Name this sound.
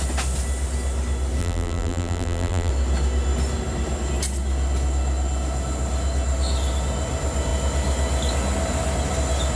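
commuter train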